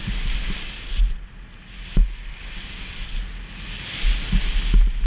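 Wind rushing over the camera microphone as a Kona Process 167 full-suspension mountain bike rides fast down a rough dirt trail, with low rumble and knocks and rattles from the bike hitting bumps; the sharpest knocks come about one and a half seconds in and again near the end.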